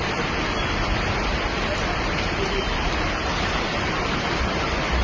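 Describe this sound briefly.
Heavy rain falling steadily and splashing on paved ground, a dense, even hiss.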